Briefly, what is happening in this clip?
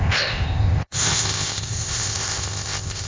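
Welding arc crackling and hissing steadily as a straight exhaust pipe is welded in where the muffler was.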